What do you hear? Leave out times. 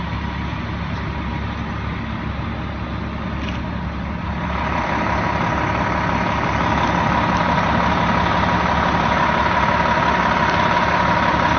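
Idling fire apparatus at the scene: a steady diesel engine idle with a steady whine.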